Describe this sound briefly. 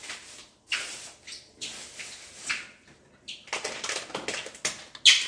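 Irregular kitchen handling sounds: a metal spoon stirring and scraping in a cooking pot, with a few short knocks of cookware.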